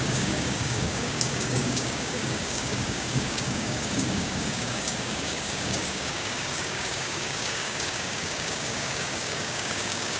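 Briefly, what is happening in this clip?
Steady rain falling on wet pavement, an even hiss.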